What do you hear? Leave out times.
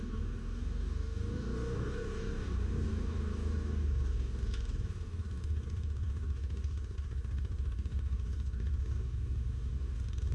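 Stels Guepard 850 ATV engine running under load off-road, the revs rising and falling several times as it is throttled on and off.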